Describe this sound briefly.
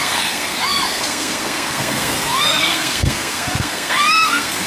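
Three-day-old kittens mewing repeatedly, thin high cries that each rise and fall in pitch, calling for their mother.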